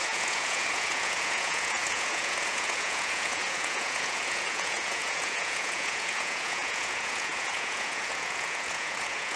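Audience applauding: dense, steady clapping that eases off slightly near the end.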